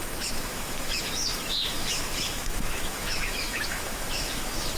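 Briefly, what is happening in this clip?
Several wild birds calling and singing: repeated short chirps, whistles and fast trills, some in quick falling series, over a steady outdoor background hiss.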